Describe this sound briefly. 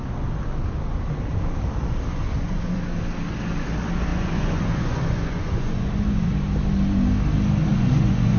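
Road traffic.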